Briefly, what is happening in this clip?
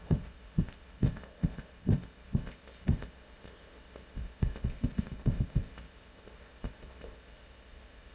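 An ink pad and a rubber stamp on a clear acrylic block being tapped together to ink the stamp.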